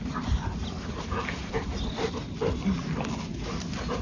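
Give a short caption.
Dogs playing with puppies on grass, heard faintly: panting and a scatter of short soft scuffling sounds.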